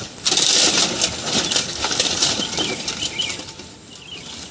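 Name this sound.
palm fronds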